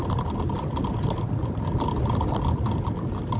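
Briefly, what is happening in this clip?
Inside a moving car on a wet road: steady low engine and road noise.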